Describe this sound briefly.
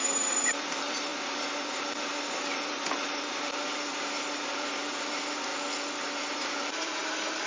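Steady whirring machine drone with a faint high whine, its pitch changing abruptly several times.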